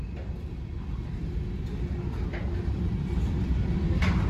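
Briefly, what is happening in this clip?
Covered hopper cars of a freight train rolling past: a steady low rumble of steel wheels on rail that grows louder.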